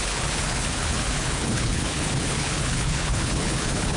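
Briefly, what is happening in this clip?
Thunder rumbling low.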